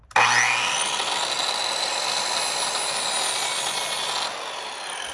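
Electric miter saw spinning up and cutting through the end of a wooden board to trim it to length. The motor's whine rises as it starts, about a third of a second in, and the sound gets a little quieter near the end.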